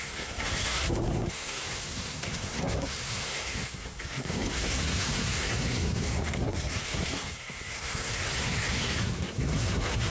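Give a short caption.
Wind buffeting the microphone as the skier descends.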